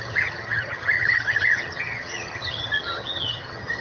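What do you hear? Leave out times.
European bee-eaters calling: clusters of rapid, rolling short notes, with thinner high chirps above them and a steady low hum beneath.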